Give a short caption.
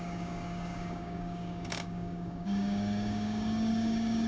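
Steady machine hum from a small motor, whirring with a few fixed tones.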